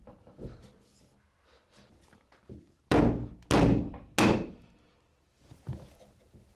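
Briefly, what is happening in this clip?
Heavy knocks of a hammer on pine wall boards, in quick groups of several blows, as a square section of the wall lining is knocked out.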